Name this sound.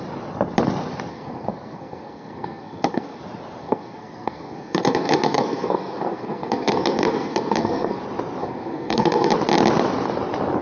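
fireworks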